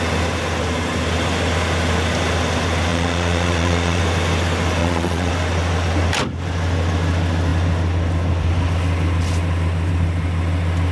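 Vehicle engine idling steadily, a low even hum. About six and a half seconds in it breaks off for an instant, and a similar steady idle carries on.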